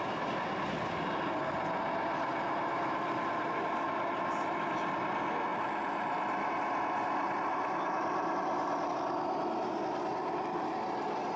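Radio-controlled semi truck's sound module playing a diesel truck engine running steadily as the model drives slowly past.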